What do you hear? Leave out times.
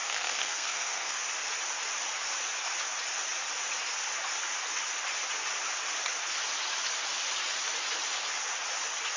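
Steady rushing of water in a rocky mountain stream, an even hiss with a bright high edge.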